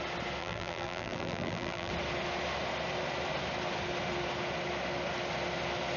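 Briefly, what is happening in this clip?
Kubota V2003-TE four-cylinder turbo diesel of a 2001 Bobcat 773 skid steer running steadily.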